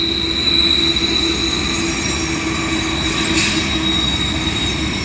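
BNSF freight train's diesel locomotives passing close by, a heavy steady rumble of engines and wheels on rail, with a steady high-pitched squeal over it.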